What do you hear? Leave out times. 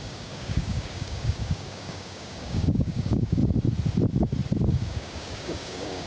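Wind buffeting the microphone over a steady outdoor hiss, with two strong low rumbling gusts.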